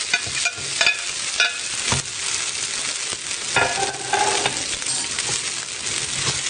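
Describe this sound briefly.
Boiled noodles and chopped garlic sizzling in hot oil in a wok while a metal spatula tosses them, scraping and clacking against the pan.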